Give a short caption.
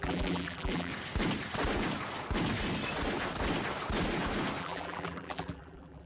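Movie shootout soundtrack: many gunshots in rapid, irregular volleys, with some shouting between them.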